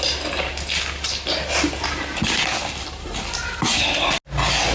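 A person slurping and chewing instant cup noodles eaten with chopsticks, in short irregular spurts. The sound drops out for a moment near the end.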